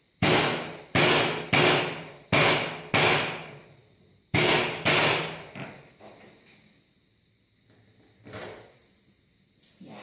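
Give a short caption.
A ginger root being smashed with a pestle on a wooden cutting board.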